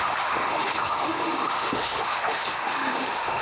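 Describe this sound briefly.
A pot of chicken curry in coconut milk bubbling steadily on the boil. A few sharp clicks come through.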